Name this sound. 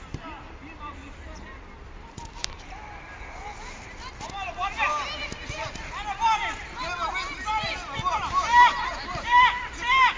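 players shouting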